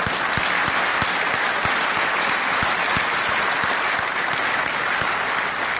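Audience applauding: dense clapping from many people, tapering off near the end.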